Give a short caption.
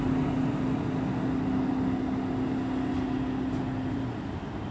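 Diesel passenger train at a platform, its engine running with a steady low drone and pitched hum.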